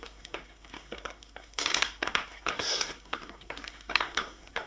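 Clear plastic treat pouch crinkling and rustling in the hands, a run of irregular crackles that is loudest about two seconds in.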